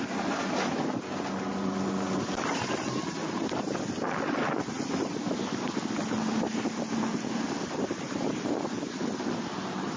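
Wind buffeting the microphone while walking outdoors, with a plastic carrier bag rustling and a louder rustle about four and a half seconds in, over a faint steady hum.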